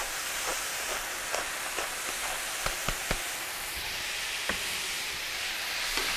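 Cubes of meat sizzling steadily as they brown in hot butter in a stainless frying pan, with scattered light ticks.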